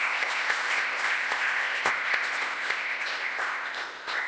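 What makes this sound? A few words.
applause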